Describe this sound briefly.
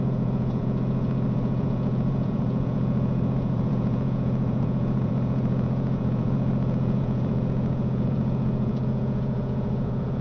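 Mercedes-Benz Citaro city bus's diesel engine idling steadily while the bus stands at a stop.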